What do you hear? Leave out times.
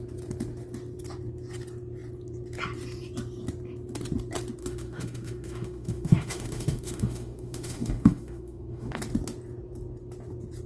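Two small dogs play-wrestling on a hard floor: irregular scuffling and claw clicks, with panting. A steady low hum runs underneath.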